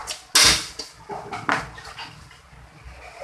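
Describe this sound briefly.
Wooden chopsticks knocking against the side of a metal cooking pot as the contents are stirred: three sharp knocks.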